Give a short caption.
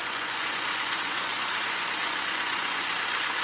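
Heavy vehicle's diesel engine idling steadily, with no revving.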